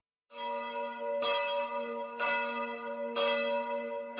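Church bell tolling, five strokes about a second apart, starting under half a second in, each stroke ringing on into the next.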